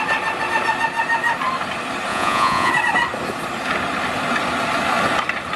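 Automated side-loader garbage truck running as its hydraulic arm empties a wheelie bin and lowers it back down: a steady engine and machinery noise with high whining tones that shift in pitch, one falling about halfway through.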